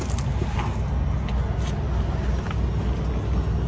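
Footsteps crunching on gravel, a few irregular steps with a sharper crunch near the end, over a steady low rumble.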